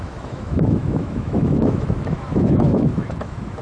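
Wind buffeting the microphone in three gusts about a second apart.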